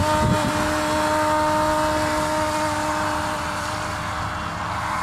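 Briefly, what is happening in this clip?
Elektro-UHU electric RC motor glider's motor and propeller running steadily as it climbs out after a hand launch: a steady whine that slowly fades as the plane flies off.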